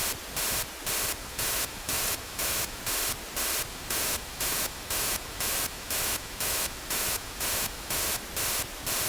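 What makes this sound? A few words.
static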